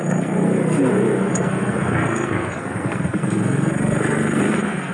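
A steady low hum or drone over street noise.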